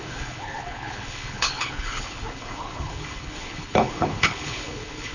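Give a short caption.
A few sharp clicks and knocks of kitchenware: a metal spatula and a ceramic bowl against a frying pan and a wooden table.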